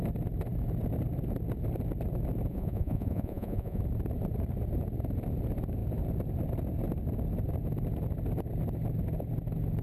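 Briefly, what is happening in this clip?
Indian cruiser motorcycle's V-twin engine running steadily at cruising speed, mixed with wind rushing over the camera microphone.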